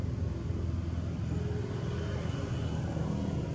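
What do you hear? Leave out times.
Steady low rumbling background noise with an even hiss above it, like distant traffic or wind on the microphone, with no distinct event.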